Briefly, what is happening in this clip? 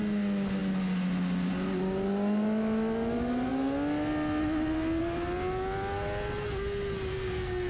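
Sport bike's inline-four engine running at high revs under way, its pitch rising and falling smoothly with speed, with a few sudden steps in pitch.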